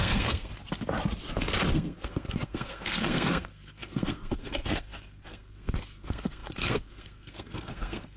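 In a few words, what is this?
rustling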